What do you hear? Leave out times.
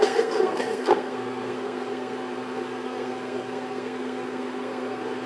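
Portable induction cooktop humming steadily under a saucepan of boiling sugar syrup that is cooking toward caramel. Four short bouts of scraping come as the pan is slid and swirled on the glass top.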